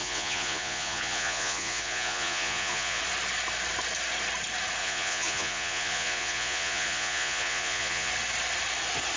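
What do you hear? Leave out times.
Water running steadily from a kitchen faucet's spray head onto plastic-bagged chicken ham in a stainless steel sink, cooling it under the tap: an even hiss of splashing water.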